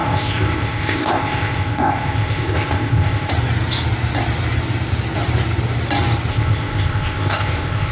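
A metal spoon clinking against a metal bowl as she stirs, about eight irregular clicks with the loudest two near the start, over a steady low hum from the gas stove and frying pan.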